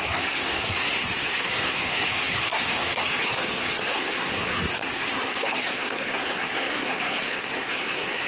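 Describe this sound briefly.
Water trickling and splashing from a raised bamboo-framed lift net, with small fish flapping in the wet mesh.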